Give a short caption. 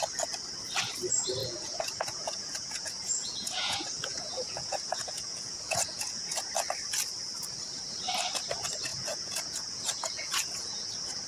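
Steady high-pitched drone of insects, with many small clicks, taps and crumbling sounds from hands picking at and pulling on a rough, dried cement flowerpot shell.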